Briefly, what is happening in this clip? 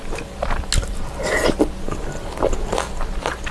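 Close-miked eating of rice-cake and dumpling soup: wet chewing and biting with crunchy bites and small irregular clicks.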